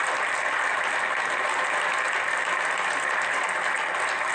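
Crowd applauding, a dense and steady patter of many hands clapping.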